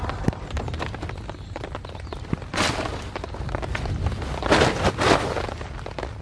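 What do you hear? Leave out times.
Thunderstorm: thunder rumbling steadily, with rain drumming and dripping on the tent and tarp.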